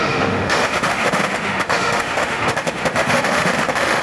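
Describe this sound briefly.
Pile-driving rig hammering a foundation pile: a loud, fast, continuous clatter of blows over machine noise.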